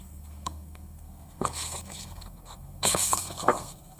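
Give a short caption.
Pages of a thin paperback picture book being turned and pressed flat by hand: a run of short paper swishes and rustles.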